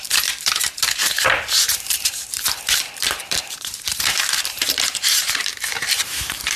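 A deck of oracle cards being shuffled and handled by hand: a dense run of quick papery snaps and rustles, with a sharper snap about a second in.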